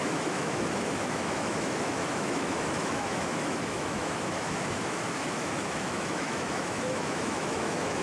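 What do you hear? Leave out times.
Mountain creek rapids: white water rushing steadily over and between boulders in a small cascade, an even, unbroken rush.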